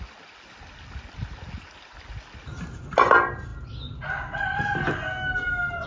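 A short, loud cry about halfway through, followed by a rooster's crow ending in one long held note of about two seconds.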